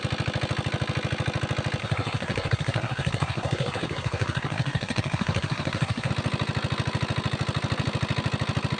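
Small single-cylinder diesel engine running steadily under load as it drives an irrigation water pump, with a rapid, even chug.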